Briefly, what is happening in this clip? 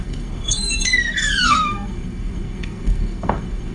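Creaking door hinge.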